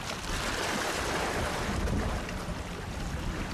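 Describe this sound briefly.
Wind noise on the microphone over the wash of waves, with a faint steady low drone of distant fast boats' engines.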